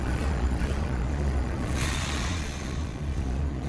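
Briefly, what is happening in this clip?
Two GE AC44CW diesel-electric locomotives of a freight train passing close by, their engines running with a deep, steady rumble over wheel and rail noise.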